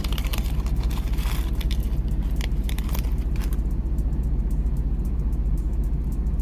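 Plastic bead bag rustling and Czech glass leaf beads clicking together as they are tipped into a palm, over a steady low rumble. The clicking thins out about three and a half seconds in.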